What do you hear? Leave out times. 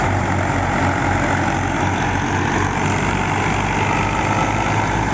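Fiat 480 tractor's diesel engine running steadily under load, powering a wheat thresher through its PTO. The thresher's drum runs as a continuous rushing noise over the engine.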